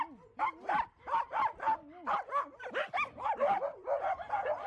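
Several kooikerhondjes in a kennel run barking and yipping, a rapid, overlapping run of short barks at about three a second.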